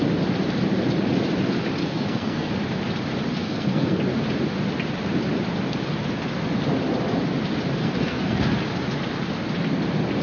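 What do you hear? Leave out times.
Torrential downpour: heavy rain pouring steadily.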